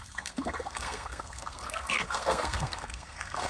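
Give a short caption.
Hands groping and sloshing through thick muddy water in a shallow ditch.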